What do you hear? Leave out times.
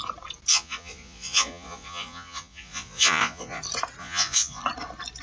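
Close-miked wet chewing and lip smacking of jajangmyeon, black bean sauce noodles: many short clicky mouth sounds.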